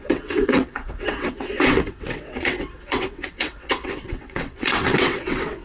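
Thin plastic soda bottle crackling and clicking as a metal spoon is worked through holes cut in its sides, in a run of irregular sharp clicks. There are a couple of louder knocks about five seconds in.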